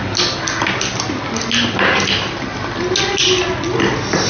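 Two people eating chow mein noodles with chopsticks: irregular wet slurps, lip smacks and chewing clicks, a few every second.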